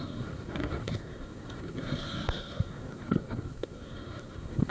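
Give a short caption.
Handling noise of someone climbing down an aluminium extension ladder: scattered knocks and rustles.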